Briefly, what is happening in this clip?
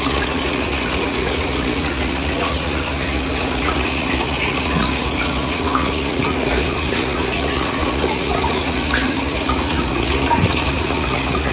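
Aquarium water trickling and dripping steadily, with small ticks of drips and a steady low hum underneath.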